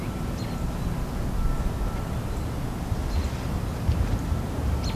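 Wind buffeting the microphone outdoors: an unsteady low rumble, with a few faint high chirps.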